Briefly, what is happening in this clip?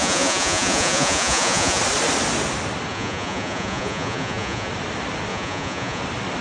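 Waterfalls pouring into a pool.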